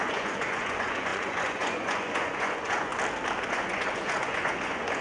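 Crowd applauding: many hands clapping at once in a steady, dense clatter.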